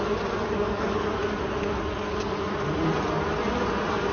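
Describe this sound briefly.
Many honeybees buzzing in flight around a hive, a steady, continuous hum of wings.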